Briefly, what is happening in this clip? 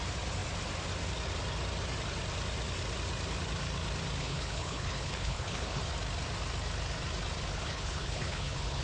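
Sawmill machinery running.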